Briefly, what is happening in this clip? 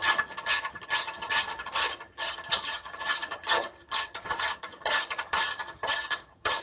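Hand ratchet and socket clicking in quick repeated back-strokes as a P-clamp bolt is tightened.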